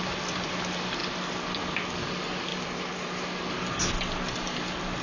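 Cornmeal-battered sheepshead fillets deep-frying in hot oil in an electric deep fryer: a steady bubbling sizzle with a few sharp pops, the clearest about one and a half seconds in and about three and a half seconds in.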